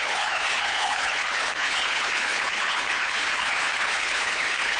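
Large theatre audience applauding steadily, the even clatter of many hands, with a few voices calling out in the first second or so.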